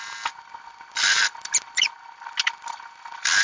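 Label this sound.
sewing machine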